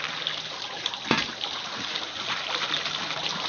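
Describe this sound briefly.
Water trickling and splashing steadily, with scattered short knocks and clatters.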